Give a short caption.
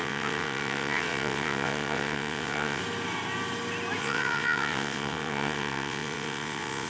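Hitachi Zaxis 210LCH hydraulic excavator running steadily as it digs soil with its bucket.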